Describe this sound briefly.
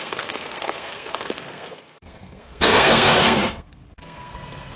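A car tyre rolling slowly over a series of objects and crushing them, in short clips cut one after another: crunching and cracking of hard candy coating, plastic soda bottles bursting and spraying their drink, and brittle chalk and clear plastic cups snapping.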